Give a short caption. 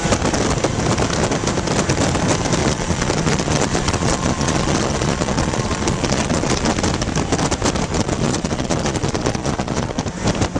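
Dodge Neon ACR race car's four-cylinder engine running hard on track, heard from inside the cabin with heavy road and wind noise.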